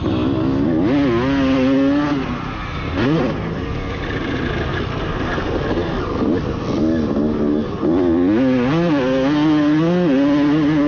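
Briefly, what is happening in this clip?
Honda CR250 two-stroke motocross engine revving hard under load, its pitch climbing and dropping over and over with throttle and gear changes.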